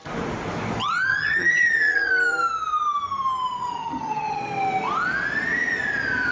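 Fire engine siren on a wail: after a brief rush of noise it sweeps quickly up in pitch and then slowly falls, twice.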